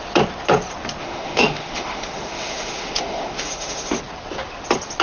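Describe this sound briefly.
Hultafors Bruks carving hatchet chopping a green trembling aspen spoon blank on a stump block.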